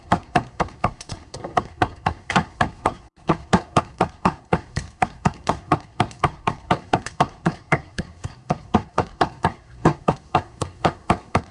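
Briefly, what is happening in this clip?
Steel cleaver chopping dried red chillies on a round wooden chopping board.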